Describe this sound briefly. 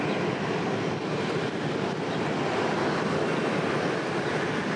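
Boeing 737-800's CFM56 turbofan engines running at taxi power: a steady jet roar and hiss that grows louder as the airliner swings round to line up for takeoff.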